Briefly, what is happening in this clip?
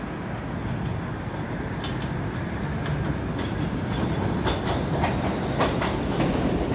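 New York City subway N train pulling in along the platform.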